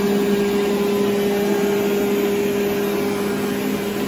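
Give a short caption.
Roborock S5 robot vacuum running.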